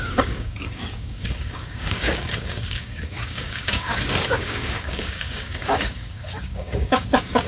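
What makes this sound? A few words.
chicken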